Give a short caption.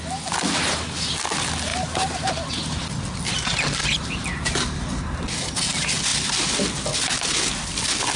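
Hands crumbling and dropping handfuls of dry dirt and sand-cement crumbs.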